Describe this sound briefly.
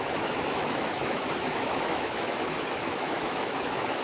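Sugar syrup at a rolling boil in a wide metal pan with rosogolla (chhena balls) cooking in it: a steady bubbling hiss.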